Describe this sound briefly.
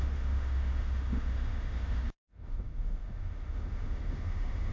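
Car driving along a tarred road: steady low rumble of engine and tyres.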